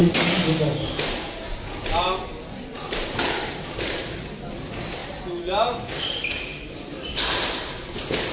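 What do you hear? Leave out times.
Squash rallies: repeated sharp thuds of the ball struck by rackets and hitting the court walls, coming in quick irregular runs, with voices between points.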